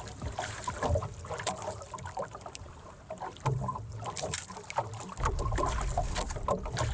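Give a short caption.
Waves slapping and splashing against a small outrigger boat's hull and float.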